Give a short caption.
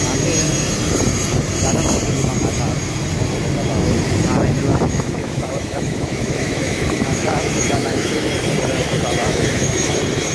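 Aircraft engine noise on an airport apron: a steady loud noise with a thin, high whine running through it.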